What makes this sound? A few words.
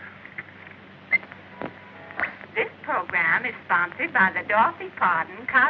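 radio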